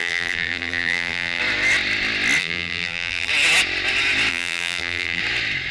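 KTM 250 four-stroke motocross bike's single-cylinder engine heard from on board, ridden hard: the revs climb and drop several times as the rider opens and closes the throttle through the turns.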